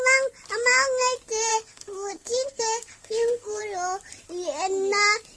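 A young boy singing in a high voice, a string of short held notes with brief breaks between them.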